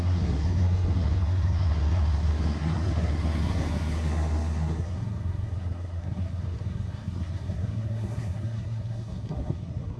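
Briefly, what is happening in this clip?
Diesel locomotives of a freight train approaching and passing close by.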